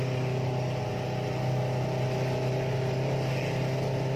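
Engine of an off-road vehicle running at a steady pitch as it drives along, heard from on board.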